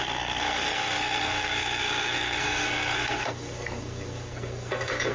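Starbucks Barista espresso machine's pump buzzing steadily as it brews a shot of espresso, then stopping with a click about three seconds in when the brew button is pressed at the one-ounce line.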